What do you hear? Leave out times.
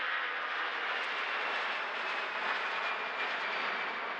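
Four-engine Airbus A340 jet airliner climbing out overhead just after takeoff, its engines running at takeoff power with a loud, steady rush.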